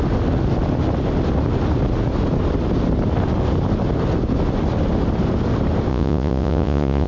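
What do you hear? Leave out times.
Steady low rumble of a road vehicle driving at speed, mixed with wind buffeting the microphone, with no changes or distinct events.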